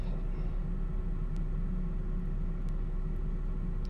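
A steady low background rumble with a faint hum, even throughout, in a pause with no speech.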